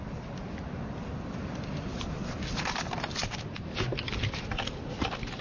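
Low wind rumble on the microphone, with a run of irregular sharp knocks and taps starting about two seconds in and stopping shortly before the end.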